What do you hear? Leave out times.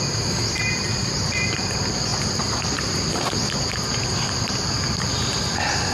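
Steady high-pitched insect drone, holding two constant shrill tones, with a few short faint chirps now and then and occasional soft taps.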